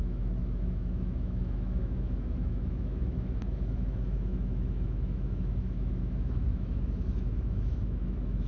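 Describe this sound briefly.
Steady low rumble of a moving vehicle heard from inside the cabin, engine and road noise with no change in pace.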